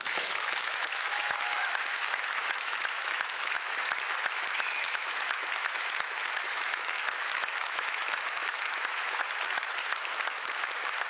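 Audience applause starting suddenly about half a second in and continuing steadily: many hands clapping.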